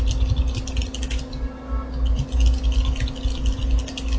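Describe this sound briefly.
Continuous typing on a foam-dampened 60% mechanical keyboard (Tofu60 case, FR4 plate) fitted with lubed 'Silent Chickies' silent tactile switches (Boba U4 stems and tops on Cherry MX Blue housings) and POM keycaps, with a few brief pauses. A steady low hum runs underneath.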